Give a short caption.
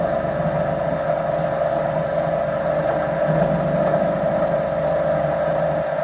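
Electric potter's wheel running with a steady motor hum.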